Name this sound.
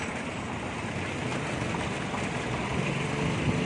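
trishaw ride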